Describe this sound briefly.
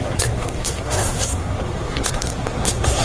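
Close-miked chewing and biting of chicken eaten by hand, with many short mouth clicks scattered throughout. A steady low hum runs underneath.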